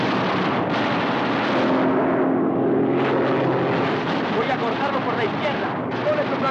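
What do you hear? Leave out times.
Aerial-battle soundtrack: aircraft engines running together with machine-gun fire, loud and continuous.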